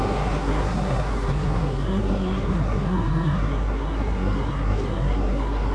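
Kawasaki ZX-10R's inline-four engine running at low, steady revs as the bike rolls slowly, heard from the rider's seat.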